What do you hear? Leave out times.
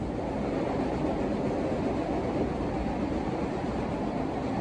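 MBTA Red Line subway car in motion, heard from inside: a steady rumble of wheels on rail.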